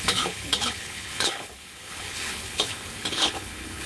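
Metal spatula scraping and clinking against a steel wok as salted squid, scallions, shallots and garlic are stir-fried in hot oil, under a steady sizzle. About six sharp, irregular clinks of the spatula on the pan, with a quieter moment about two seconds in.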